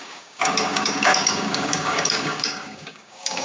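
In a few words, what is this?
workshop machines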